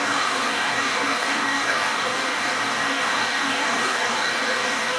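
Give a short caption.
Steady background hiss with a faint constant hum, unchanging throughout, typical of a fan or the recording's own noise in a small room.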